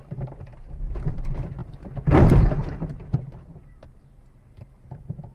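A car-to-car collision heard from inside the dashcam car: one loud crash about two seconds in, lasting about half a second, as a dark SUV strikes the front left of the car. A few small knocks follow over a low engine and road rumble.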